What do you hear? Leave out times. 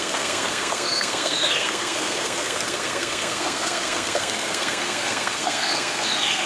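Shallow rocky stream trickling steadily over stones.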